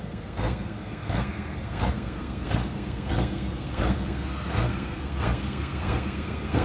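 John Deere farm tractor's diesel engine running steadily while hitched to the pulling sled, with a sharp regular click about every two-thirds of a second over it.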